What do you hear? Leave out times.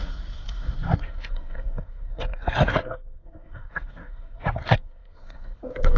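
Sea water gurgling and sloshing as heard by a camera underwater, with scattered sharp bubble pops and crackles.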